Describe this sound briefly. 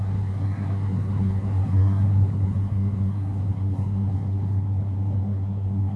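MAN NG313 bus's 12-litre MAN D2866 LUH turbo-diesel, a horizontal inline six, idling steadily with a deep, even hum.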